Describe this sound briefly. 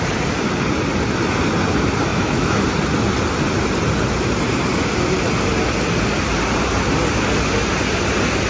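Steady rushing noise of sea surf, with wind buffeting the microphone in uneven low rumbles.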